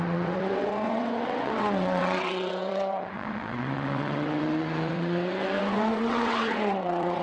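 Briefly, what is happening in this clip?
Straight-piped Audi 2.7 TDI V6 diesel exhaust, with no muffler and a Supersprint downpipe, under hard acceleration. The revs climb and drop again and again, about half a dozen times, with steadier running in between.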